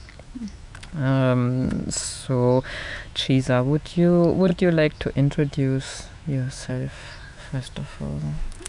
in the grounds of Tusimpe Mission, Binga - i am a girl from Binga...
...we are sitting with Chiza Mwiinde in front of a large hut on the grounds of Tusimpe Catholic Mission the thatched roof offers a nice shade to linger and hides us just about enough from a strong wind which is – as you’ll hear – playing wildly with the dry leaves and bushes around Chiza was born in Binga, a place at the back of beyond as some say, and is now studying geo-sciences at Smith College in the US. We worked together at the local womens organisation Zubo Trust, Chiza as an Intern, me as a multimedia volunteer. I was intrigued by her art of storytelling, especially about rocks, her research so I enticed her into this long interview to share her story with us, her journey as a girl from rural Binga becoming a woman geo-scientist .